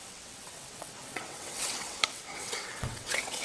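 Handling of a Beretta Model 1937 experimental semi-auto rifle: a few faint, sharp metallic clicks from its parts being moved, then handling noise and a soft low thump as the rifle is turned over.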